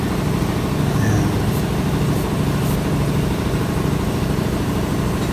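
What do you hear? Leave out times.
Steady low mechanical hum of workshop background noise.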